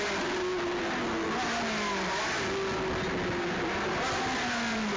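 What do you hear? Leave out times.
Several Ferrari race car engines running hard out of sight along the circuit, overlapping one another. Each pitch climbs as a car accelerates and steps back down at a gear change, over a steady noise of the cars on the track.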